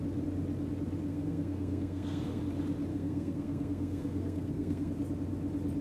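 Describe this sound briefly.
Steady low engine drone with a constant hum, heard from inside a bus riding a car ferry.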